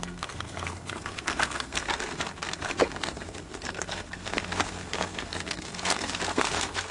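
Wrapping paper crinkling and rustling in many quick, irregular crackles as a small gift is unwrapped by hand.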